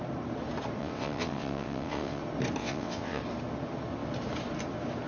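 Paper and craft tools being handled on a work table: light rustling with a few small, scattered clicks and taps.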